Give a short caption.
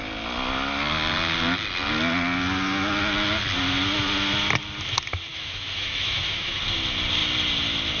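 Kawasaki KX250F single-cylinder four-stroke motocross engine heard from on the bike, revving hard and dropping back again and again as the rider accelerates, shifts and brakes around a dirt track.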